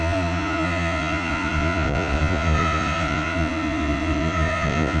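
Flatbed tow truck running with its hydraulic winch engaged, giving a steady mechanical whine over a low engine rumble while a pickup is winched up onto the tilted deck.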